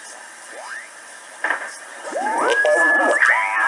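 BITX40 single-sideband transceiver receiving 40-meter amateur radio signals through its speaker while it is being tuned: a rising whistle about a second in, then garbled, off-tune voices that warble in pitch, with a steady heterodyne whistle starting near the end.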